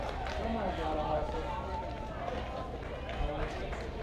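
Many overlapping, indistinct voices of softball players and spectators calling out and talking.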